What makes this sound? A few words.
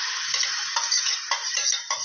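frying egg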